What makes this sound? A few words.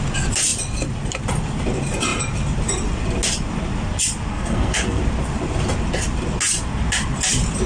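budgerigar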